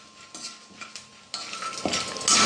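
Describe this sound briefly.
Perforated steel ladle clicking and scraping against a stainless-steel kadai as peanuts and dals are stirred in hot oil, a few light strokes spaced apart.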